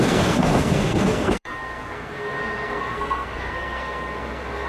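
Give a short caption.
A modern diesel railcar approaches and passes close by, getting steadily louder to a peak of engine and wheel noise over the rails.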